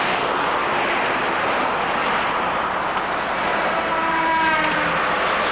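Street traffic: a car passing close by, then a steady wash of traffic noise, with a faint pitched whine about three and a half to four and a half seconds in.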